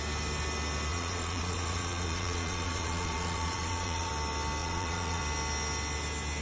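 CMS CNC glass work centre running, its spindle working glass under a spray of water coolant: a steady whirring hiss with several steady whining tones over a low hum.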